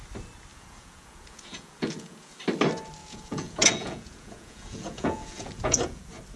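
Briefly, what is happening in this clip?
Steel tow-hitch receiver knocking and clanking against the X5's rear frame as it is lifted and fitted into place: about a dozen irregular knocks, several with a short metallic ring.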